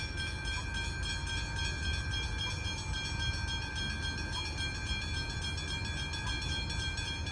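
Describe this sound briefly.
Level crossing bells ringing rapidly and without a break.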